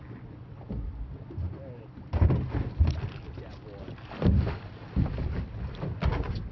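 A hooked cobia thrashes and splashes at the surface beside the boat as it is gaffed: irregular loud splashes and knocks that start suddenly about two seconds in, over low wind rumble on the microphone.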